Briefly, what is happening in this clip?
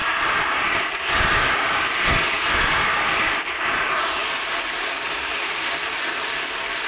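Hard plastic numbered draw balls being handled.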